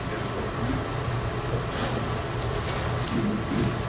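Steady low hum and hiss of room background noise, with faint voices briefly near the end.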